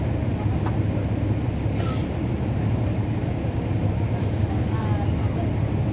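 Cummins ISL9 diesel engine of a NABI 40-foot transit bus running steadily, heard from inside the passenger cabin; the ZF Ecolife automatic transmission is barely audible. A steady high beep starts near the end.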